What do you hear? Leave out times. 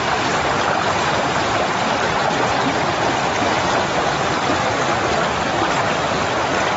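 Shallow, stony creek running over rocks: a steady rush of water.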